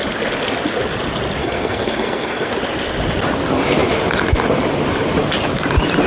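River water flowing steadily, a continuous rushing hiss, with a few sharp clicks and knocks in the second half.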